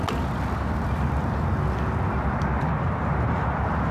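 Steady outdoor background noise, a low rumble with a hiss over it, with one sharp click just after the start.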